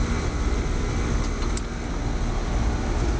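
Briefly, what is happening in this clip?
A steady low rumble.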